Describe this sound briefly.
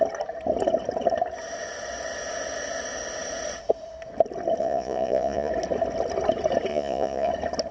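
Scuba diver breathing through a regulator underwater. A thin hiss on each inhale alternates with a loud bubbling rush of exhaust bubbles on each exhale, in a slow steady cycle of about five breaths.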